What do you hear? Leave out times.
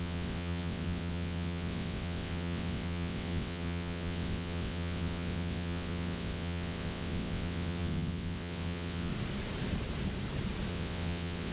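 Steady rushing wind and water noise buffeting the microphone, with a faint steady hum underneath.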